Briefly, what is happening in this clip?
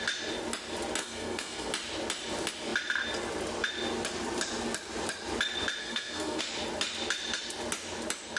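Hand hammer forging a red-hot steel tong blank on an anvil, shaping the jaw and boss of a quarter-inch tong.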